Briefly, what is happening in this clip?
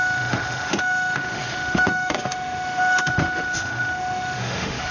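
Strong storm wind rushing over the microphone during a tornado.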